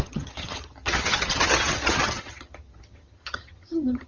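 Rustling and crinkling for about two seconds while rummaging for a ball of yarn, then a few faint clicks and light handling knocks.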